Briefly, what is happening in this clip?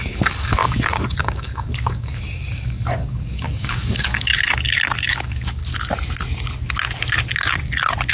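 A poodle crunching and chewing ice cubes taken from a hand.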